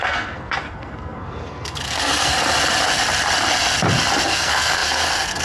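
Manual chain hoist being hauled by its hand chain, the chain rattling and the pawl ratcheting steadily as it lifts a heavy gearbox; the clatter starts about two seconds in.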